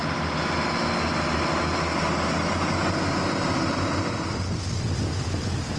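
Boat running fast across open water: a steady engine drone mixed with rushing water and spray. The sound thins a little about four and a half seconds in.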